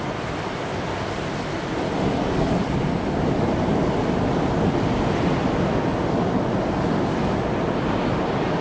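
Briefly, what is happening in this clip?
Ocean surf: a steady wash of waves breaking on a beach.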